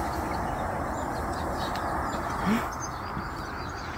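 Small birds chirping faintly over a steady outdoor background hiss. About two and a half seconds in, a brief low rising sound stands out as the loudest moment.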